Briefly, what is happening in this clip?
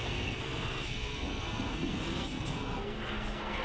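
Nissan Silvia S15 drift car, 2JZ-engined, driven hard: the engine revs up and down in repeated rising and falling sweeps while the tyres squeal and skid. Several short clips are cut together, some heard from inside the cabin.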